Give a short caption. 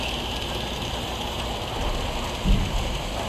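Model train running on its layout track, a steady rushing noise of motor and wheels.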